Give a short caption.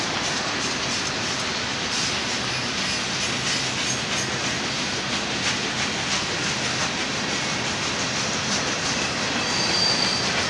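Freight cars of a mixed manifest train rolling past: a steady rumble and rattle of steel wheels on the rails, with clicking over rail joints.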